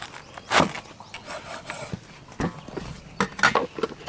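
A large kitchen knife cutting through a red cabbage and knocking against a wooden chopping block: one sharp chop about a second in, then a few lighter knocks near the end.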